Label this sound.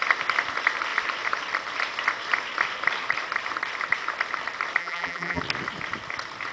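applause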